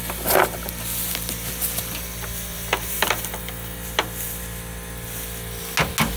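Scattered sharp clicks and knocks of hand tools on metal, then a quick run of five louder knocks near the end, over a steady low hum.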